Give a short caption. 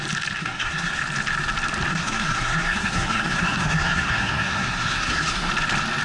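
Mountain bike riding down a rocky forest trail: a steady mechanical buzz over the rumble of tyres on dirt and stones, with scattered clicks and knocks from the bike.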